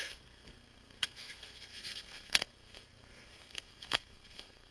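Rustling of bedding fabric and handling noise, with three sharp clicks about a second and a half apart, the middle one the loudest.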